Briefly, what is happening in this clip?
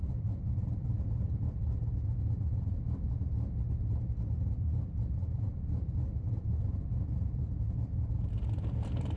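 A Pro Mod 1967 Mustang drag car's V8 running at a steady speed, without revving.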